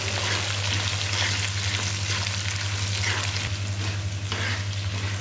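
Dried red chillies and sliced small onions sizzling in hot groundnut oil in a clay pot, stirred with a ladle. A steady low hum runs underneath.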